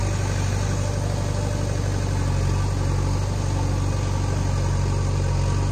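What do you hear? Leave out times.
Diesel engine of a JCB backhoe loader running steadily with a deep hum while it digs and loads soil.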